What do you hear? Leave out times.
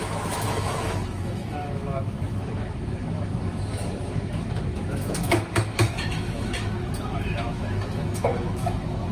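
Espresso machine steam wand steaming milk in a jug.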